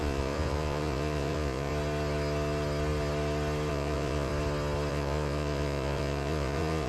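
The small four-stroke gasoline engine of a Portable Winch PCW3000 capstan winch running steadily under load as it hauls logs across frozen snow. Its pitch shifts slightly about a second in.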